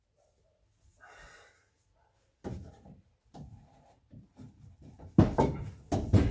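Tools and lumber being handled at a wooden floor frame: scattered knocks and clunks. They are sparse and faint at first and become louder and more frequent in the last second and a half.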